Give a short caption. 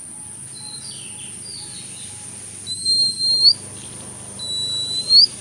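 Oriental magpie-robin singing: a string of short, varied phrases of clear rising whistles mixed with quick sharp clicking notes, with short pauses between phrases.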